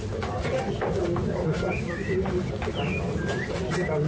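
Birds calling: a few short chirps that glide up and down in pitch in the second half, over people talking in the background.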